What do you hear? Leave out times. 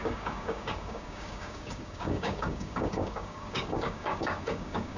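Light metal clicks and knocks from engine parts being handled and fitted by hand.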